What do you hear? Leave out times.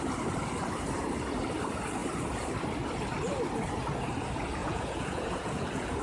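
Small mountain stream rushing and splashing over rocks in little cascades: a steady rush of water that does not let up.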